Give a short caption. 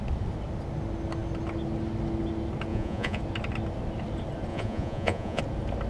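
Scattered small clicks and taps as a frame slider and its bolt are turned into a sport bike's frame mount by hand, over a low steady background rumble.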